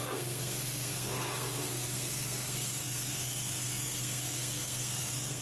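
A loud, steady hiss that starts suddenly and cuts off near the end, over a steady low hum.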